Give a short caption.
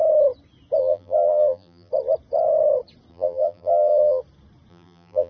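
Dove cooing: short, low, repeated coo notes in quick groups, close and loud.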